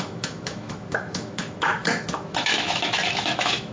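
Metal spoon clicking and scraping against a mixing bowl while sauce is mixed: scattered taps at first, then quick, steady stirring strokes through the second half.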